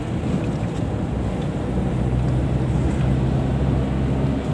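A car's engine and tyre noise, heard from inside the cabin while driving: a steady low drone with road and wind hiss.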